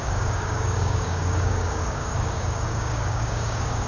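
A steady, even chorus of insects trilling high, with a continuous low rumble underneath.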